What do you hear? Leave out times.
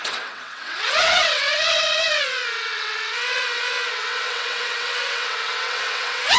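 Racing quadcopter's four Emax RS2205 2300KV brushless motors spinning 5-inch three-blade props, heard on board.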